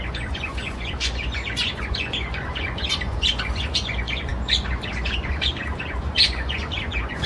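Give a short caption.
Budgerigars and zebra finches chirping and calling.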